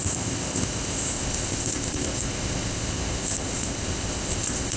Handing a plastic bottle in a small room~